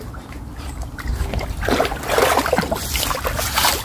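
A dog wading through a shallow stream, its legs sloshing and splashing the water in irregular bursts that begin about two seconds in.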